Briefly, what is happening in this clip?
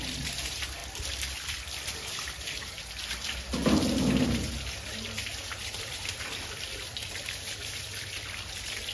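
Water from a garden hose spraying and splashing onto a dog's coat and wet concrete as a dog is hosed down.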